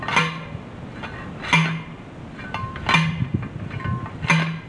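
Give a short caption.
Manual post driver pounding a steel T-post into the ground.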